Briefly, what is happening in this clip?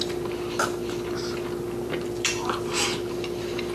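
Jajangmyeon (black bean noodles) being eaten close to the microphone.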